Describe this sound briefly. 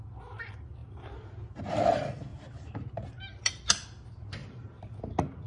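Domestic cat meowing for food, giving short, high meows.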